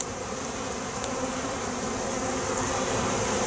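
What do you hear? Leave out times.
A colony of honeybees humming steadily in an open hive.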